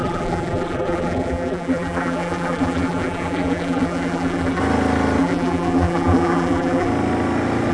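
Four-wheeler (ATV) engine running steadily while being ridden. The engine note shifts slightly about one and a half seconds in.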